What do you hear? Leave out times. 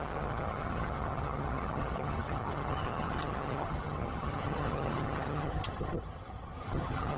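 Steady engine and road noise of a car being driven, heard from inside the car.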